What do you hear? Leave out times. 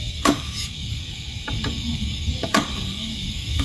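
Folding camp table being assembled: its jointed poles clicking and rattling together.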